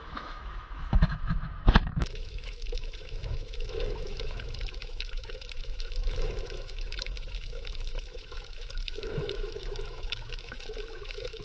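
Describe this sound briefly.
Water splashing at the surface.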